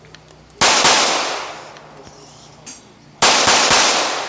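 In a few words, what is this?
gunfire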